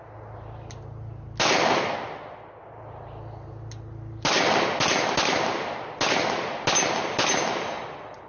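Seven shots from a Polymer 80 Glock-pattern 9mm pistol firing 115-grain FMJ: one shot, then after a pause of about three seconds six more in quick succession. Each shot trails off in an echo.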